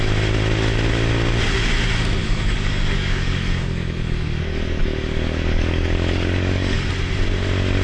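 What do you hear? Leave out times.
Lexmoto Tempest GT 125's single-cylinder four-stroke engine under way, its pitch climbing through each gear and dropping back at the shifts, several times over.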